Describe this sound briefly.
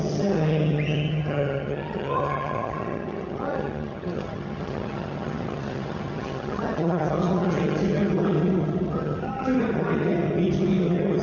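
Voices talking and calling out in a reverberant indoor pool hall.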